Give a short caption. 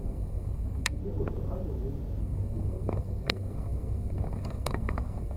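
Steady low rumble of distant city traffic, with scattered light clicks.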